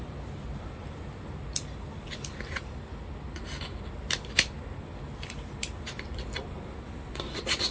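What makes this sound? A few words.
quick-release clamp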